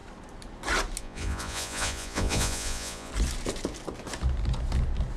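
A foil trading-card pack wrapper crinkling and tearing as it is ripped open, with the cards rustling as they are handled. The rustles come in short, irregular bursts.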